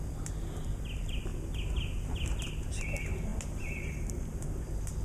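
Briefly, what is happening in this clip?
Burning sticks of a small campfire crackling with scattered sharp pops, while a songbird calls.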